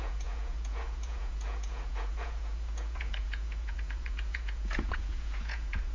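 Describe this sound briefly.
Computer keyboard typing and mouse clicking in irregular runs of quick clicks, with a few heavier key knocks, over a steady low mains hum.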